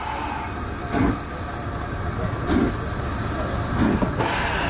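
LNER Thompson B1 4-6-0 steam locomotive No. 1264 running past tender-first: a steady train rumble with a heavier beat about every second and a half.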